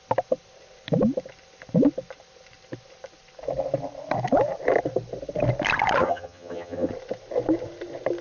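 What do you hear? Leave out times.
Sea water slapping and sloshing around a camera on a speargun at the surface: a series of sharp slaps over a faint steady hum.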